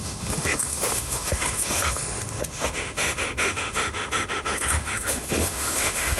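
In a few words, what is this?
dog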